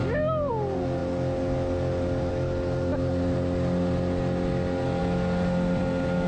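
Outboard motor on a small aluminium boat running steadily under way. A brief cry rising then falling in pitch cuts in about half a second in.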